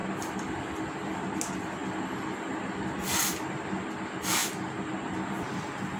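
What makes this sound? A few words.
spray bottle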